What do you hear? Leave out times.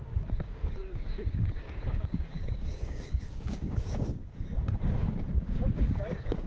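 Loud low rumble of wind and rubbing on a body-worn camera's microphone as a player runs and dribbles a football on grass, with many short knocks from footsteps and ball touches.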